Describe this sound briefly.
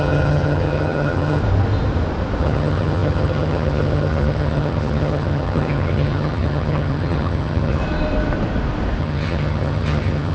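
City street traffic with a tram rumbling past.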